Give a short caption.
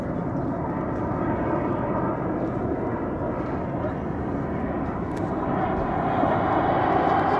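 Model jet's turbine engine whining as it flies past overhead.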